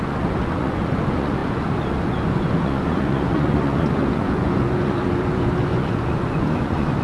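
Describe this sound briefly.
Motorboat engine running steadily, a low even hum with a constant pitch.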